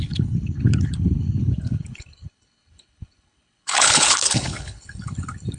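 Water sloshing and churning around a diver's underwater camera as he moves. It goes quiet for about a second and a half, then a sudden loud rush of water and bubbles comes about three and a half seconds in and fades into softer sloshing.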